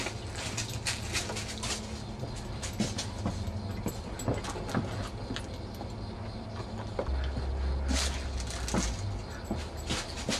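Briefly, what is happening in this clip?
A dog moving about over dry leaves and bare ground, making irregular short rustles and clicks.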